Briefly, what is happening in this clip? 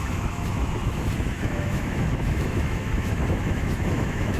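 Kubota DC-70 Plus rice combine harvester at work in the field: its diesel engine and threshing machinery make a steady, loud mechanical rumble.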